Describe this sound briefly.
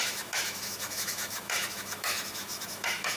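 Chalk writing on a chalkboard: a string of short, sharp taps and scratches at an uneven pace as words are written. A faint steady low hum lies underneath.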